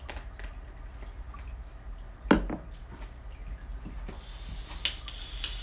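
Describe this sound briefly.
Water dripping irregularly in a sink over a low steady hum.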